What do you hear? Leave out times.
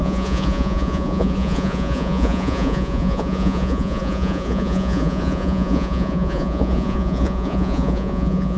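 Jet ski engine running steadily at low speed, an even hum with a few fixed tones over a low rumble, with a light wash of water and wind.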